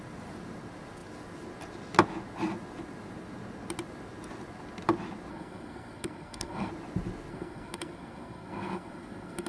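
Irregular clicks and key taps of a laptop being operated, about a dozen spread unevenly, the sharpest about two and five seconds in, with a low knock near the middle. A faint steady room hum sits underneath.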